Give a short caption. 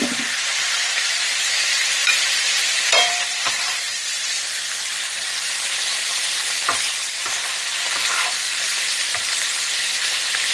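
Stir-fried chicken, carrots and cabbage sizzling in a black electric skillet with a steady hiss, while two wooden spatulas stir, scrape and scoop the food.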